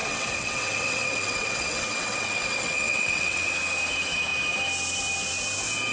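ÖBB Eurocity coaches rolling past close by on the platform track as the train slows in, with a steady rumble and a high-pitched wheel squeal that drops slightly in pitch. A short hiss sounds about four and a half seconds in.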